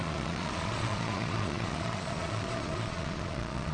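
Go-kart engines running as the karts circle the track, a steady drone.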